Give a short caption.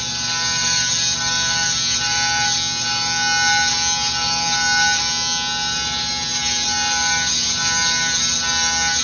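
Braun Series 9 electric foil shaver running against the face, a steady buzz as he shaves the jaw and chin.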